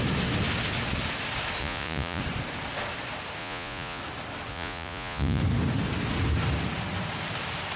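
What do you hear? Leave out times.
Thunderstorm: steady rain hissing throughout.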